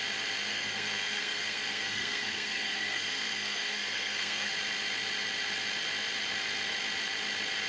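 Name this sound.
air compressor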